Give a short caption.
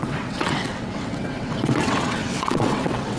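Tennis ball struck back and forth by rackets and bouncing on a grass court during a rally.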